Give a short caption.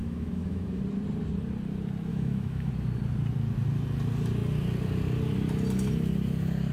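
Street traffic: motor engines running close by, their pitch rising and falling throughout.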